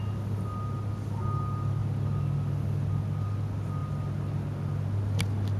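Steady low hum of an engine running, with a thin high whine that comes and goes and a single sharp click near the end.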